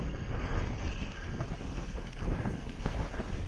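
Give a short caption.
Wind rushing over the microphone of a moving mountain bike, over the rumble of knobby tyres rolling on a dirt trail strewn with dry leaves. Frequent short knocks and rattles come from the bike jolting over bumps.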